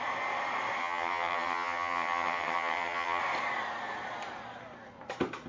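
Electric heat gun blowing hot air to shrink heat-shrink tubing over a soldered wire joint: it runs steadily, then is switched off about three and a half seconds in and its fan winds down with a falling pitch. A few clicks and knocks follow near the end.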